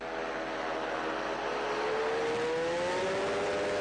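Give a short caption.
Engine of a motorised hang glider (deltaplane trike) running loudly.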